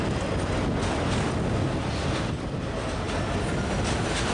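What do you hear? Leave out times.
Freight train of autorack cars rolling past close by: a steady, loud rumble of steel wheels on the rails, with occasional sharp clacks.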